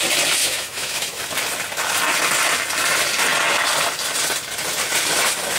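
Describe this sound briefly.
Clear PVC dress rustling and crinkling as it is bunched and handled, in irregular surges.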